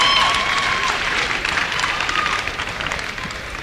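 Audience applauding, fading gradually over a few seconds.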